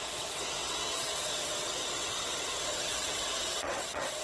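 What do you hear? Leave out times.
Electric hand mixer running steadily, its beaters churning through thick peanut butter waffle batter in a bowl, with a faint high motor whine. There are a few sharp knocks.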